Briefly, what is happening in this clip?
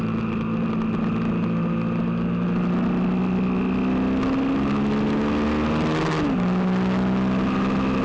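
Suzuki TL1000R's 996 cc V-twin engine heard onboard at track pace.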